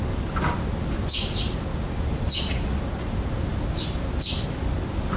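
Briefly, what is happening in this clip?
Eurasian tree sparrow chirping: about six short, sharp chirps spread through, with a faint rapid ticking series in between.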